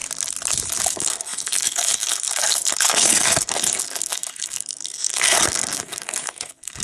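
Clear plastic wrapper on a pack of trading cards crinkling and tearing as it is peeled open by hand, an irregular crackle with louder stretches around the middle and again about five seconds in.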